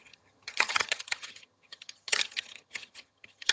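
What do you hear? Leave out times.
Soft clay squeezed, kneaded and pulled apart in the hands, cracking and crinkling in bursts with short pauses.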